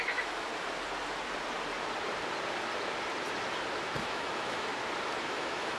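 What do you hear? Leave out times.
Steady rush of a river flowing by, with birds chirping in short bursts.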